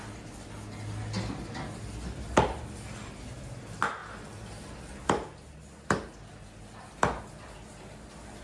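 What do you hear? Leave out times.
Meat cleaver chopping raw meat on a thick wooden log chopping block.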